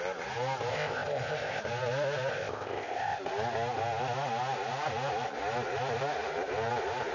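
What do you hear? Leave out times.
STIHL chainsaw with a new chain ripping lengthwise through a Bornean ironwood (ulin) log, the engine running steadily under cutting load.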